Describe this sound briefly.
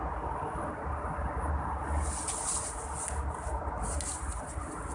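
Outdoor background noise by the water: a steady low rumble and hiss, with a faint high-pitched whine that comes and goes.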